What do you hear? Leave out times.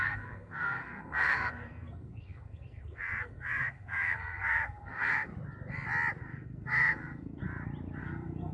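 Several crows cawing over one another, harsh calls coming in runs of several.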